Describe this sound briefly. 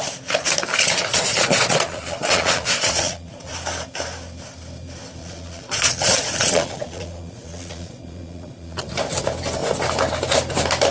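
A sheet of junk-mail paper being waggled under a door, scraping and rustling against the carpet and the door edge while a cat's paws bat at it. The rustling and scraping come in several irregular bouts with quieter pauses between.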